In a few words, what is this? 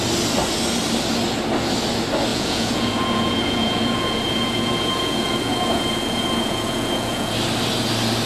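train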